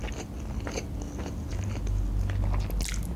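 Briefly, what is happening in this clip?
Close-miked chewing and mouth sounds of a person eating fusilli pasta with cheese, with a few sharp clicks scattered through.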